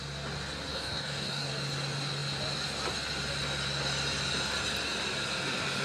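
Distant steam train approaching: a steady low rumble that slowly grows louder.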